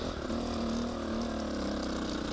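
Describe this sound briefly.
A KTM 250 XC-F dirt bike's single-cylinder four-stroke engine pulls under throttle as it climbs a steep dirt hill.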